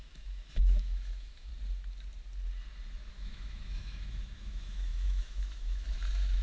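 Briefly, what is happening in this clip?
Wind buffeting a helmet-mounted action camera's microphone while skiing downhill.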